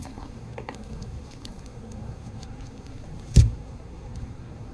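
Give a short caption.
Pomegranate arils being picked by hand from a piece of husk: faint scattered ticks and small crackles as the seeds pop loose and patter onto the pile.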